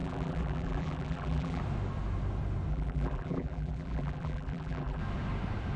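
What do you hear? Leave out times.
Engine running steadily with road and wind noise, heard from aboard a moving vehicle.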